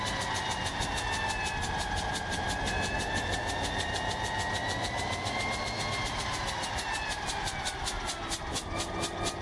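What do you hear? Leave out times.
EMD GT-26 locomotive diesel engine running.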